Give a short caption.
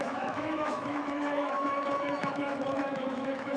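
A man's voice talking, drawn out in long held sounds, over light outdoor background noise.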